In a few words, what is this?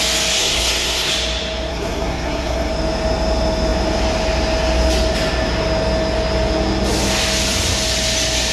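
CNC lathe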